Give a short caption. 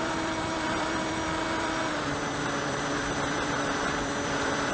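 Electric motor and propeller of an AXN foam RC plane, heard through its onboard camera in the airstream: a steady motor whine over wind rush.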